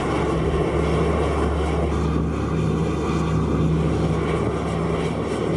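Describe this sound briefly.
Ohio-class submarine's main ballast tank vents blowing off air in plumes of spray as it starts to dive: a steady rushing roar over a low, steady hum.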